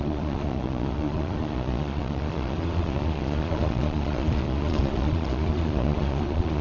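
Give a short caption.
Isuzu KL-LV280N1 route bus under way, heard from inside the cabin.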